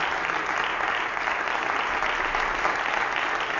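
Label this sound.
audience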